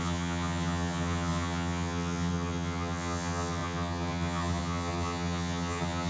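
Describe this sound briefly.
Freightliner Cascadia semi-truck's diesel engine running steadily with road noise, heard from inside the cab while driving.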